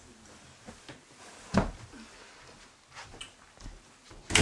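Knocking on a wooden bedroom door: a single knock about one and a half seconds in, then a loud knock near the end, with faint taps and steps in between.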